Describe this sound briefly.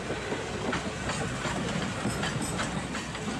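Passenger cars rolling past close by, their wheels clicking over the rail joints.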